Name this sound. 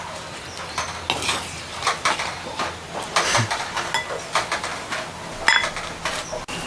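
spoon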